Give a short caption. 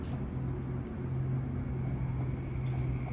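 Frecciarossa high-speed electric train running over a masonry railway viaduct: a steady rumble of wheels on rail.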